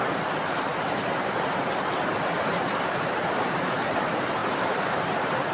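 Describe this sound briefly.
Heavy rain falling steadily: an even hiss of rainfall with a few scattered drop ticks and no thunder.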